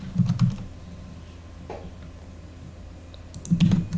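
A few faint computer mouse and keyboard clicks over a low steady hum, the loudest click just before the end.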